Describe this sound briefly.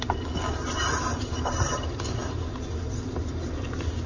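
Silicone spatula folding whipped egg whites into beaten yolks in a glass bowl, faintly scraping against the glass.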